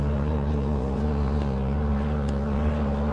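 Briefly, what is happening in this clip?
Small float plane's propeller engine droning steadily as the plane runs across the water on its floats.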